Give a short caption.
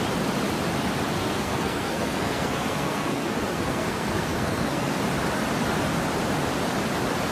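Steady rushing wash of ocean surf breaking along the beach.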